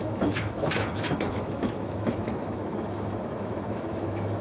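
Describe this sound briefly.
Narrow-gauge mine locomotive running along the track, with a steady low hum and irregular clicks and knocks as the wheels pass over rail joints and points.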